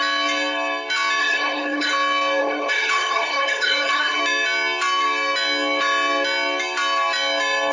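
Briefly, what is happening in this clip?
Three bronze church bells cast in 2004 by the Felczyński foundry in Taciszów ringing together in full peal, swung so their strokes follow one another steadily and overlap, each stroke's tone ringing on under the next, without a break.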